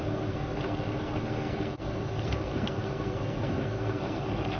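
A motorhome's engine idling steadily, heard from inside the cab, with a few faint light clicks over the hum.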